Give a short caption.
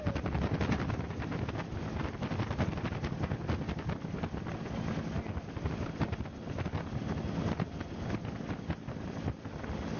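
Bell UH-1 "Huey" helicopter in flight, heard from inside the open-sided cabin: the turbine engine and two-blade main rotor running steadily, with wind buffeting the microphone.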